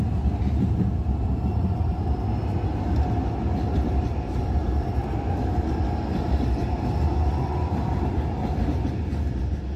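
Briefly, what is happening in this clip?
Calgary CTrain light-rail train running past along the street.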